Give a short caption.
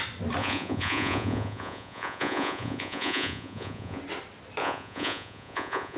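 Ratchet and pawl of a 3D-printed plastic crane winch clicking as the handle is cranked under load.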